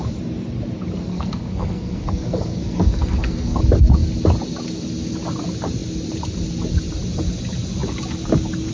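A bass boat's electric trolling motor hums steadily as it starts up, under light knocks and splashes against the hull, with one louder thump about three and a half seconds in.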